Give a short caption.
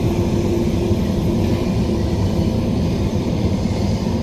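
Steady running noise inside a Queensland Rail New Generation Rollingstock electric multiple unit at speed: wheels rumbling on the rails under the car.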